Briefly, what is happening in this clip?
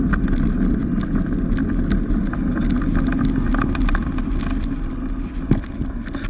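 Wheels of a dog scooter rolling fast over a wet, muddy gravel track.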